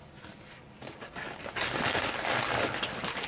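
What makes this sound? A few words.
food wrapper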